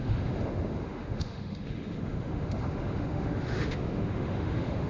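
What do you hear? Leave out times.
Steady wind noise rumbling on the microphone over the wash of ocean surf.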